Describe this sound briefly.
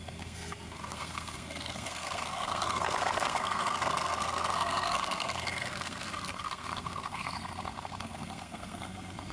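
A motor vehicle passing by.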